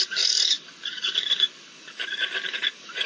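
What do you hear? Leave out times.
Barn owls calling in a nest box with long, rasping hisses, which break up into quicker, shorter hissing calls.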